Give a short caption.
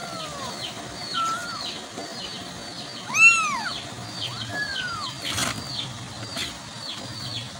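Very young kittens meowing for their mother.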